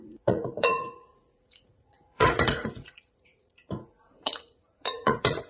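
Serving spoon and ladle clinking and knocking against a plate, a cooking pot and a ceramic bowl while food is dished up. The sharp clinks come one at a time, the first ones ringing briefly, with a louder clatter about two seconds in.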